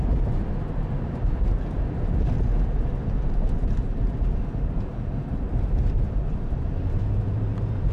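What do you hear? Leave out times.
Car driving, heard from inside the cabin: a steady low rumble of engine and road noise.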